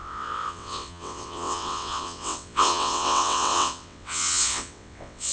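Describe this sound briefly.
Loud slurping from a mug.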